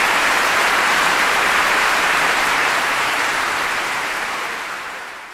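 Audience applauding, a dense steady clapping that fades out over the last couple of seconds.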